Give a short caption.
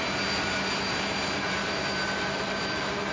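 Four diesel-electric freight locomotives working in multiple, hauling a long train.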